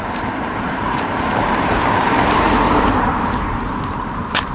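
A car passes on a wet road: the hiss of its tyres and engine swells to its loudest about three seconds in, then fades away. A single sharp click sounds near the end.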